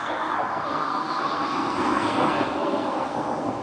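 Road traffic on a street: a steady hum of passing vehicles that swells slightly and eases off near the end.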